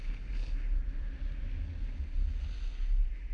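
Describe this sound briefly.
Skis sliding and carving over packed, groomed snow with a hiss, and wind rumbling on the microphone.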